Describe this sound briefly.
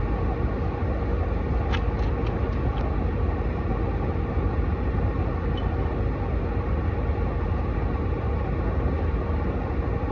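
Steady low rumble and hiss of a car running, heard inside its cabin.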